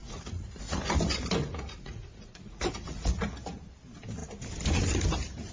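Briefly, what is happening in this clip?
Irregular rustles, scrapes and knocks from Belgian Giant White rabbits moving about on straw in a wooden hutch. Fur brushes right against the microphone.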